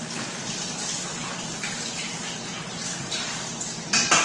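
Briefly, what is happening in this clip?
Close eating sounds of someone eating fish and rice by hand: chewing, lip-smacking and sucking meat off tuna-head bones, with scattered sharper clicks and knocks from the plate. There is a steady hiss underneath.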